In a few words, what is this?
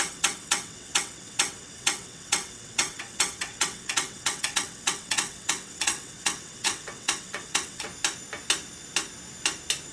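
frying pan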